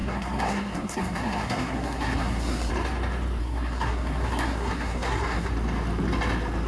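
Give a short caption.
Small crawler bulldozer's diesel engine running steadily under load, with the clank of its steel tracks and stones scraping under the blade as it pushes broken rock.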